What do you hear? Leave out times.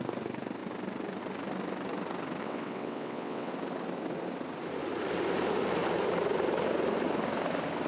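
Military helicopter coming in to land, with continuous turbine and rotor noise. Steady engine tones run for the first part.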